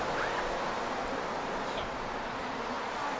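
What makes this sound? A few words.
sea waves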